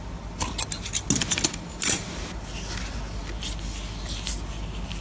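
Steel scissors trimming the tag end of a nail knot in fishing line: a few light clicks as the blades are set, then one sharp snip about one and a half seconds in. Faint rustling of the line being handled follows.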